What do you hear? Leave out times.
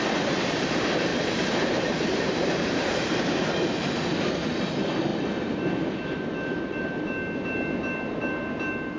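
Loaded freight cars of a manifest train, mostly tank cars, rolling steadily past, their steel wheels clattering over the rail joints.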